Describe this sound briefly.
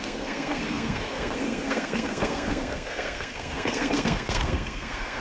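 Mountain bike rolling down a dirt and rock trail: tyres crunching over the ground and the bike rattling, with wind noise on the microphone.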